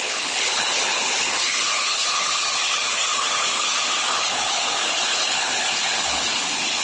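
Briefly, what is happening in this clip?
Fine high-pressure water jet from a Mollar HPW500 electric pressure washer, sprayed through a brass AC-cleaning nozzle onto the aluminium fins of an air-conditioner evaporator coil, hissing steadily.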